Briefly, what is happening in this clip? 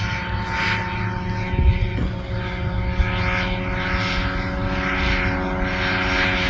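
Phantom ultralight's engine and propeller droning steadily in flight.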